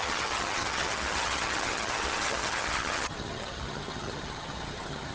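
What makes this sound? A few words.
creek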